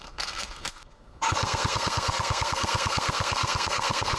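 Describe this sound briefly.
Clicks as a magazine is fitted to an airsoft RPK replica.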